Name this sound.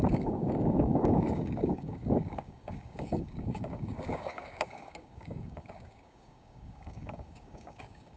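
fish splashing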